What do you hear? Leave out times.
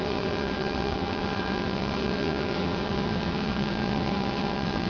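Plastic molding machine running: a steady mechanical drone with a constant low hum.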